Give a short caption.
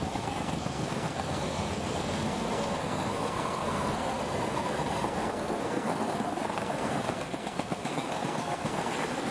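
Freight diesel locomotive's multi-chime air horn blowing a crossing warning.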